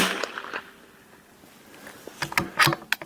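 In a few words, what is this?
rifle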